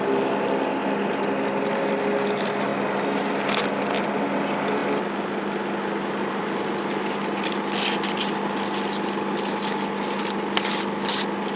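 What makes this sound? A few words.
machine hum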